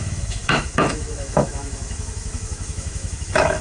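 Sharp knocks of tools striking wood, about six at uneven intervals, with the last one longer, over a steady low hum.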